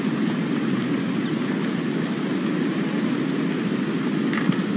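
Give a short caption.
Steady rush of a fast-flowing river.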